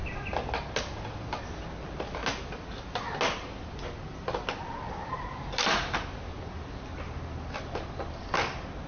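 Scissors snipping through the thin plastic wall of a mineral-water bottle: a series of sharp, irregular snips, the loudest about six seconds in.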